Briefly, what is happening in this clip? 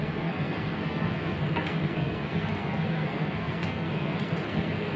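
Steady rumbling background noise with a low hum, like workshop machinery running, and a few faint light clicks as stiff insulated wires are handled.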